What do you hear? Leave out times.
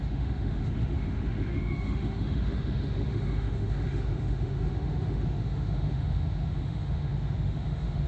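Muscle car engines running: a steady, deep engine drone that goes on without a break.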